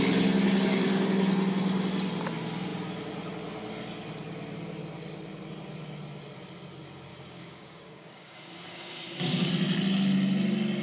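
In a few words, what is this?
Jake brake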